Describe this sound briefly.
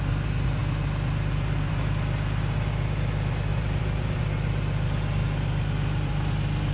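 Honda NSX's C30A 3.0-litre V6 idling steadily, an even low hum with no revving.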